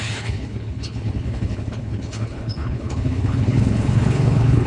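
A motor vehicle engine running nearby, a steady low hum that swells about three and a half seconds in. Light clicks near the end from the cat chewing food out of a plastic bag.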